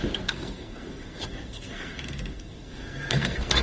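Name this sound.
handling noise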